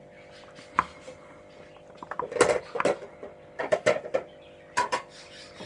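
Eggs and hands knocking and clinking against a round metal pan packed with raw meat and vegetables as the eggs are set in place: irregular light knocks, with a busy cluster about two and a half seconds in and another about three and a half seconds in.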